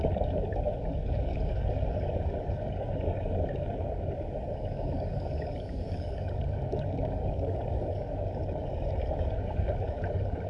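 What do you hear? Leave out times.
Steady muffled underwater rush with bubbling, heard through an underwater camera's housing.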